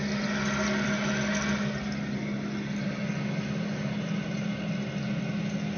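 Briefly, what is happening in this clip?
Jacuzzi Lyndsay toilet tank refilling after a flush.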